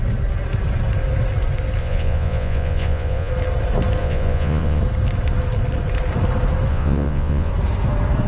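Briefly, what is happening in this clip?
Wind buffeting a handlebar-height action camera's microphone as a bicycle rolls along a paved path, a steady rumble, with a faint hum underneath that slowly drifts in pitch as the riding speed changes.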